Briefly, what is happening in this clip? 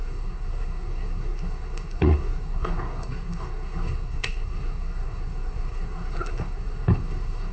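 A plastic drink bottle being handled and knocked against a desk: three dull knocks.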